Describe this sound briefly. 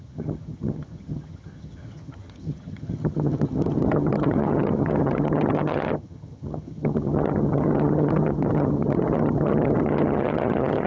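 Wind buffeting a handheld camera's microphone in gusts.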